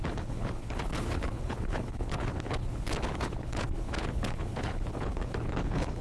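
Wind buffeting the microphone inside a fast-moving vehicle: a loud, rough rush with irregular gusts over a steady low road and engine rumble.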